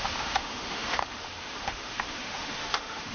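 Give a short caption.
Hot oil sizzling steadily as food deep-fries, with scattered crackles and pops.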